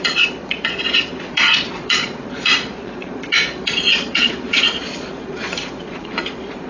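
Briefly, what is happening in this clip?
Metal spoon and fork clinking and scraping against a ceramic plate as the last of the food is gathered up.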